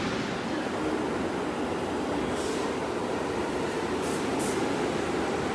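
A New York City subway 1 train of R62A cars pulling into the station, with a loud, steady rumble of wheels on rails. A few brief high-pitched squeaks come about two and a half and four seconds in.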